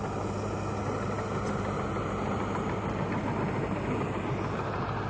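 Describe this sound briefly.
Heavy diesel engine of earthmoving machinery running steadily.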